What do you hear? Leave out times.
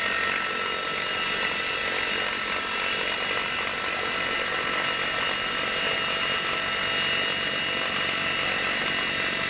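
Heavy transport helicopter heard from inside its cabin at the open cargo-hook hatch: a steady drone of engines and rotor with several steady high whining tones over it.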